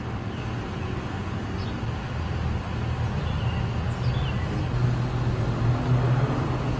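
Outdoor ambience: a steady low rumble that grows a little louder, with a few short bird chirps.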